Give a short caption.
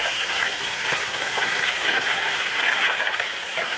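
Shallow river water flowing and trickling over stones, a steady rushing hiss.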